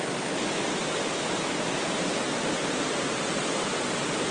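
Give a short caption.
Steady rush of water from river rapids at a falls.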